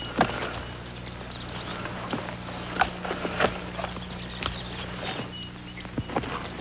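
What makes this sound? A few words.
horse hooves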